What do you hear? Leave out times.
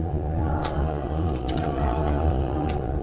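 Scattered small plastic clicks and taps as a steering-wheel airbag/horn pad and its wiring connector are handled and plugged in, over a steady low background hum.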